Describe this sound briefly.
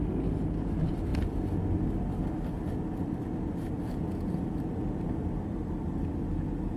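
Steady low rumble of a car's engine and tyres heard from inside the cabin while driving slowly, with scattered small clicks and rattles.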